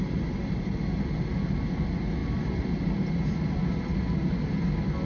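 Cabin noise of an Airbus A321 taxiing after landing: a steady low drone of the idling jet engines and the aircraft rolling along the taxiway.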